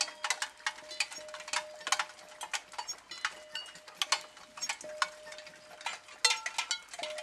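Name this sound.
soundtrack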